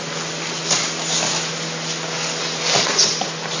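Bare feet shuffling and thumping on wrestling mats as people grapple, with a sharp thud about a second in and another near the three-second mark, over a steady hum.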